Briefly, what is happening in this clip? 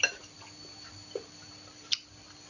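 Metal forks and spoons clinking and scraping against ceramic soup bowls while eating bakso.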